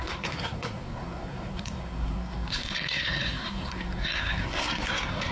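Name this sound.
chewing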